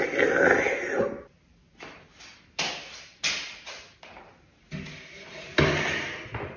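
A mug handled and rubbed close to the microphone for about a second and a half, then a string of light knocks and bumps, about five, each dying away quickly.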